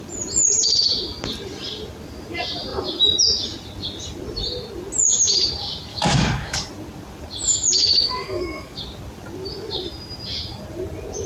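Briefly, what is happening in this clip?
Small birds chirping.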